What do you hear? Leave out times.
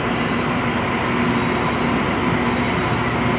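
Loram rail grinder train, led by F40PH locomotive RG-417, approaching along the track. It makes a steady running noise with a high steady whine and grows steadily louder as it nears.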